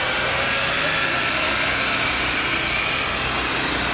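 Electric rotary polisher running steadily with a faint whine, its pad buffing a car's painted rear bumper.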